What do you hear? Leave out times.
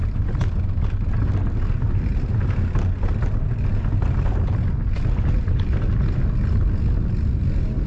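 Wind buffeting the microphone in a steady low rumble, with frequent sharp clicks and rattles of a mountain bike riding over rough ground.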